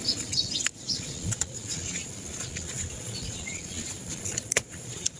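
Leaves rustling and several sharp snaps as water spinach stems are picked by hand, with a few faint bird chirps.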